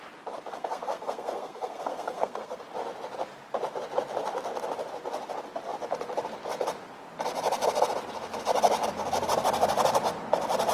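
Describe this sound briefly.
Paintbrush bristles rubbing acrylic paint across a stretched canvas in continuous strokes: a scratchy rasp that stops briefly several times as the brush lifts off.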